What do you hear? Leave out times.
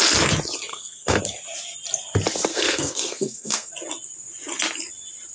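Mouth noises of someone eating juicy watermelon straight off a plate without using her hands: noisy slurps and breaths.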